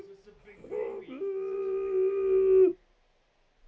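Dog howling while being carried to a bath: a held cry that ends just after the start, a short one about a second in, then a long steady howl of about a second and a half that cuts off suddenly near the end.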